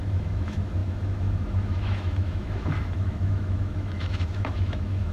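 A steady low hum, like a room's running machinery, with a few faint rustles and one sharper click as a rabbit shifts about on a bed under a person's hand.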